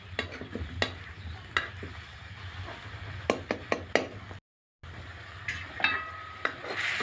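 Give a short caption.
Metal ladle stirring ripe mango curry in an iron kadai, with frequent clicks and scrapes of the ladle against the pan over the sizzle of the simmering gravy.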